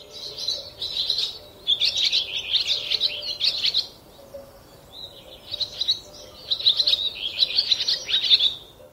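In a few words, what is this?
bird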